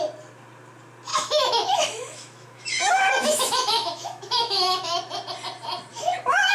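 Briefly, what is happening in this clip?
Baby laughing hard in repeated bouts. Each bout is a run of quick, high-pitched pulses, with short breaths between.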